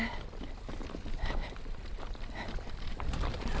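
A mountain bike ridden over rough, grassy ground: steady tyre and ride noise with a low rumble, and a few sharp knocks and rattles from the bike about three seconds in.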